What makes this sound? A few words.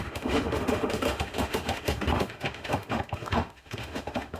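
dog scratching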